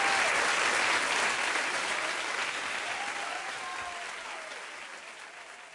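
Audience applause with a few cheering calls over it, fading out steadily and then cutting off abruptly just before the end.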